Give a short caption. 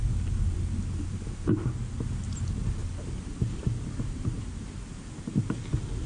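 Low, steady rumble of wind on the camera's microphone, with bumps and knocks from the camera being handled and moved.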